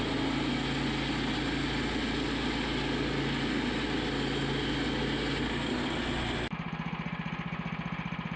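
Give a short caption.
Sawmill engine running steadily while cutting lumber, heard in several spliced clips.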